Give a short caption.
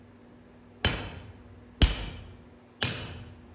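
Hand hammer striking a leaf-spring steel cleaver blank on a steel anvil block.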